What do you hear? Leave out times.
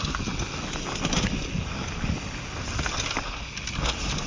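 Mountain bike descending a dry dirt singletrack: tyres running over loose dirt and stones, with the bike rattling and knocking over bumps and wind noise on the microphone.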